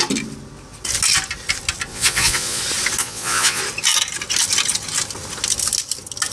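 Irregular metallic clinks and rattles of hand tools and steel suspension parts as the upper ball joint is undone and the front drive axle is worked loose.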